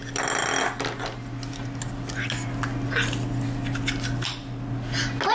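Light taps and clicks of plastic Play-Doh tubs and a plastic tool being handled on a table, over a steady low hum. A brief buzzy scrape comes about half a second in, and a young child's voice is heard near the end.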